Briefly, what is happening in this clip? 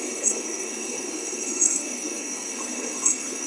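A chorus of night insects.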